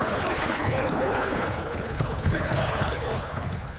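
Live sound of an indoor futsal game in a large sports hall: players' voices calling out, then the thuds of the ball being kicked and bouncing on the court in the second half.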